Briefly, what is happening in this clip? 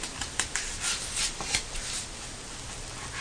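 Pages of an album photobook turned by hand: paper rustling and sliding in short irregular bursts, with scattered soft ticks, over a faint steady low hum.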